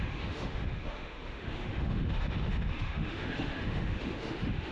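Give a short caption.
Wind buffeting the microphone, over the tyre roll and rattle of an electric mountain bike riding a rocky trail, with a few louder knocks as it goes over stones.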